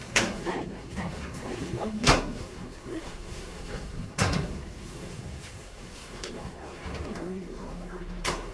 waiting room, Shugakuin Imperial Villa, Kyoto - people
Kyōto-fu, Japan, 1 November 2014, 14:46